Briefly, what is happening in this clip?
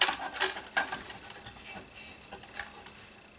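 Irregular clicks, taps and scraping from hands handling a T-Rex 470L model helicopter's frame and tail boom while a wire and the tail drive belt are pulled through the boom.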